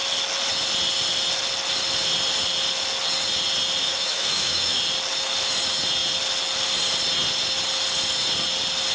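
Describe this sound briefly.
Grinding wheel on a power tool running against the tip of a steel screw held in a lathe, a steady motor whine with a harsh grinding hiss.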